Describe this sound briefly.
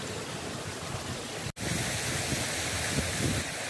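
Water from a tiered stone cascade fountain splashing steadily down its ledges into the basin as a constant rushing hiss.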